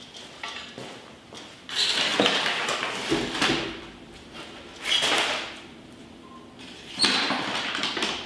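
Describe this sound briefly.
Crumpled brown packing paper rustling in several bursts as it is gripped with long snake tongs, pulled out of a plastic tote and dropped on the floor.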